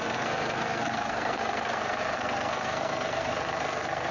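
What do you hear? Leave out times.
Yanmar US330 tractor's diesel engine idling steadily.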